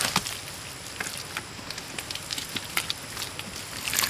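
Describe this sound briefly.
Hands pressing and smoothing wet clay, with soft wet squelches and slaps.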